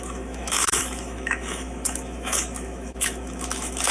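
Cheetos crunching inside a peanut butter and jelly sandwich: several faint, scattered crunches.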